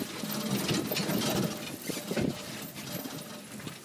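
Wheeled dogsled cart, pulled by a sled-dog team, rolling and rattling over a gravel trail, with a sharp knock about two seconds in.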